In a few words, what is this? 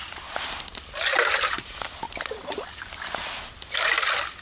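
pouring water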